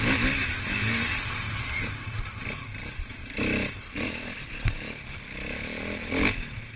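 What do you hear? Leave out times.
KTM 450 EXC single-cylinder four-stroke enduro bike being ridden on a dirt track, its engine revving up and down repeatedly as it accelerates and shifts. Clatter and knocks come from the bike over the bumps.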